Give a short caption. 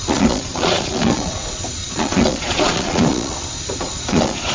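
Air-driven fixed-length cutting machine cycling as it cuts long green onions into set lengths.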